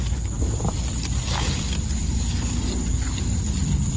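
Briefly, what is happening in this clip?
Grapevine leaves faintly rustling and snapping as hands pick muscadine grapes from them. A steady, high-pitched trill of crickets runs behind it.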